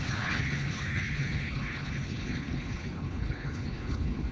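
Jet airliner on landing approach passing over, a steady low hum and rushing jet noise slowly fading as it moves away.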